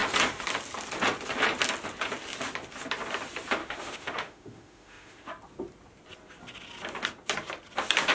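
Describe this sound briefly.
A white paper shopping bag and wrapping crinkling and rustling as a purchase is packed, in two bouts with a short pause between.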